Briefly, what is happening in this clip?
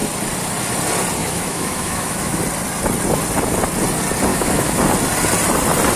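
Small motorcycle's engine running while riding along a road, with wind rushing over the microphone.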